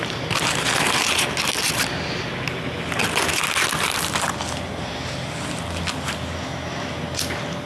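Rustling and knocking of a phone being handled, then near the end two sharp clicks about half a second apart as a handheld lighter is struck to light a cigarette. A steady low hum runs underneath.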